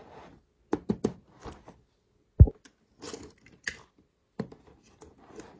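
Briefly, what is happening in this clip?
Small plastic toy pieces and their packaging being handled: scattered clicks and knocks, with stretches of crinkling and tearing.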